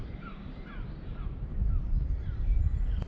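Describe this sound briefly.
Small birds calling and singing in short, quick chirping notes, over a low, uneven rumble.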